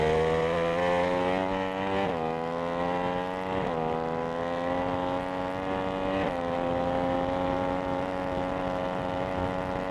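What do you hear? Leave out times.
Ducati 995 superbike's V-twin engine at full race pace: revs climb and snap back through quick upshifts, fall away under braking into a slow bend and run low.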